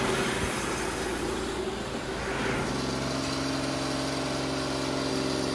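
TimberKing 2220 portable band sawmill running on its engine as the sawhead travels along the track. About halfway through, the rushing noise gives way to a steady engine hum.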